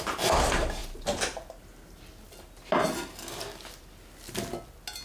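A few separate knocks and clatters of a kitchen knife and dishes on a wooden cutting board as sliced onion is handled. The loudest comes about half a second in, with a sharp click near three seconds and quieter knocks between.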